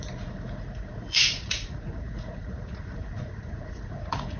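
Two sharp clicks close together about a second in, over a low steady hum, with a faint tick near the end.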